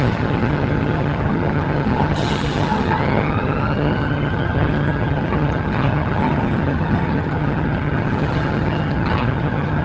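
City bus-stop traffic: a steady rumble of bus engines, with short bursts of hissing air near the start, about two and a half seconds in and about eight and a half seconds in, and a rising whine from about three seconds in.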